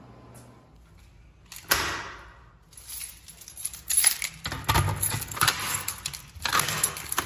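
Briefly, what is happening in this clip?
Key ring jangling and clicking as a key works the reset lock of an activated Notifier NBG-12LX pull station, with rattles and clacks of the station's mechanism.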